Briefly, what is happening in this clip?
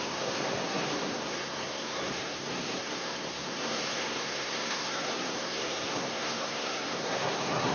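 Thunderstorm downpour.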